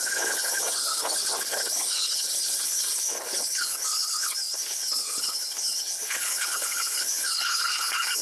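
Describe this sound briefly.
Handheld angle grinder fitted with a sanding disc, whining as it sands down the sharp corners of the wooden bench boards. The whine wavers in pitch as the disc bears on the wood, with a few brief dips.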